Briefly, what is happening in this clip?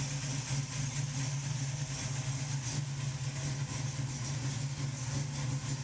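Warmed-up 468 cubic-inch big-block V8 with a Mutha Thumpr roller cam, idling steadily.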